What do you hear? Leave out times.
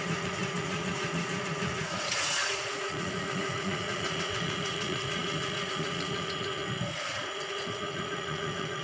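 Electric drain-cleaning machine running, its motor turning a coiled steel spring cable down a clogged drain.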